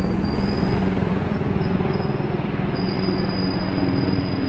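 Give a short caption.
A train running past on the rails.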